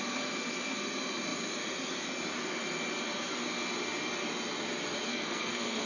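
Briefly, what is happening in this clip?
Robot vacuum cleaner running, its suction fan making a steady, even whirring hiss with a faint high whine.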